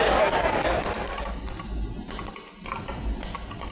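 Typing on a computer keyboard: irregular runs of sharp key clicks with brief pauses between them.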